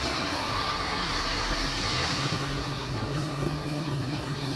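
Fiat Grand Siena's engine running steadily with tyre and road noise, heard from inside the cabin.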